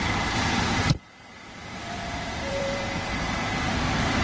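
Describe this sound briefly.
New York City subway train running on the rails.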